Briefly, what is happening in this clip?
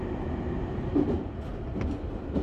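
Keio 1000 series electric train running through a tunnel, heard from inside the front car: a steady rumble with scattered clicks of the wheels on the rails.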